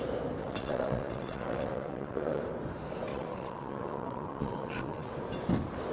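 Steady wind and water noise around an open boat, with a few light knocks and taps, two low thumps coming near the end.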